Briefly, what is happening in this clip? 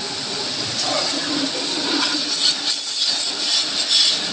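High-pressure water jet from a washer hose spraying and splashing against a tractor's metal bodywork and tyres. It makes a steady hiss that swells louder and brighter several times as the jet hits the metal up close.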